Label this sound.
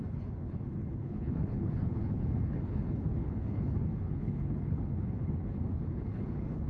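airplane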